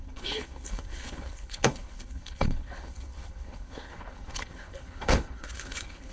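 A steady low rumble with three loud, sharp knocks, about two, nearly two and a half and five seconds in, and a few fainter clicks.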